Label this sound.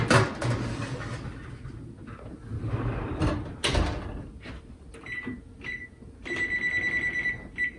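oven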